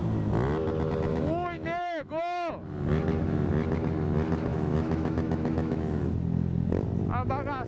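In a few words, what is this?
motorcycle engine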